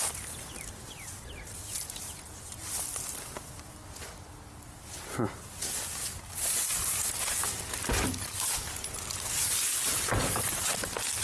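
Footsteps rustling and crunching through dry grass and brush. There are three sharp snaps or knocks, about 5.2, 7.5 and 10.2 seconds in.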